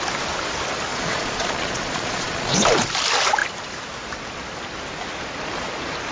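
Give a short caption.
Steady wash of water lapping in shallows.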